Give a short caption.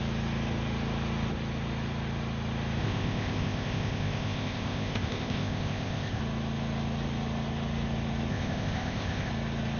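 John Deere riding lawn mower's engine running steadily at an even pitch as the mower drives along.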